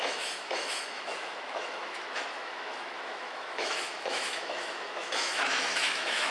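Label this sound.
freight train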